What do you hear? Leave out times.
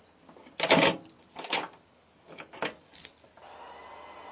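Steel rigging hardware clinking and rattling in a string of sharp metallic clatters as it is hooked onto an old truck's frame.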